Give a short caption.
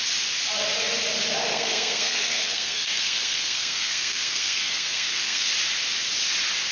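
Steady, high hiss of falling water splashing onto a stone-edged pool.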